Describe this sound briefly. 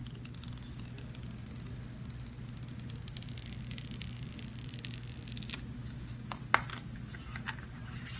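Handling sounds of a new iPhone 12 and its cardboard box: scattered light clicks and taps.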